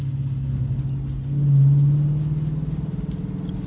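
Dodge Challenger R/T's 5.7-litre Hemi V8 heard from inside the cabin, pulling steadily as the car gains speed gently. Its deep drone swells louder about one and a half seconds in, then eases back.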